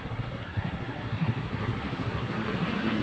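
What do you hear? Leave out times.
Motorcycle engine running with a rapid, even pulsing as it rides along.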